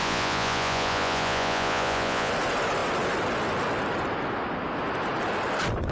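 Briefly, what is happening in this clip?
Steady rushing noise of motor exhaust and airflow picked up by a camera riding on a large high-power rocket as it climbs.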